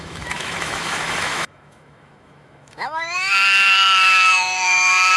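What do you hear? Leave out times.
A domestic cat yowling.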